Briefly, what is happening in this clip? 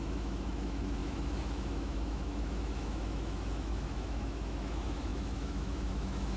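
Steady, loud engine drone from a crew launch boat running at speed alongside a moving ship.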